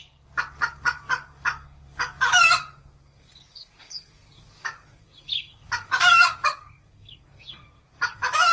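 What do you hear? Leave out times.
Chickens clucking and cackling in repeated runs.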